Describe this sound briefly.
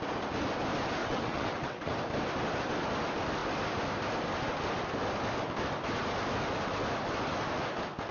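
A long string of firecrackers going off in one continuous, dense crackle of rapid bangs, with a few momentary lulls.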